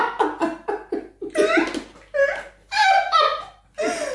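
People laughing. A quick run of short laughs trails off into a few separate voiced laughs and sounds, with short pauses between them.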